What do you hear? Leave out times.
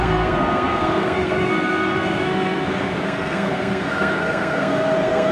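Asphalt paver and the dump truck tipping asphalt into it running together.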